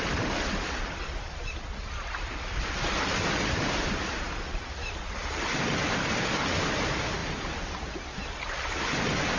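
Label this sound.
ocean waves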